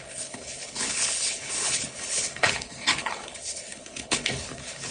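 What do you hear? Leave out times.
Hands crushing and rubbing reformed gym chalk in loose chalk powder: dry crumbling and soft scrunching with many small crunches.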